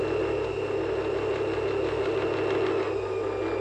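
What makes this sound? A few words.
machine drone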